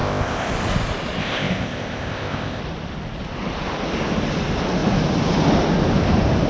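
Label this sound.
ocean surf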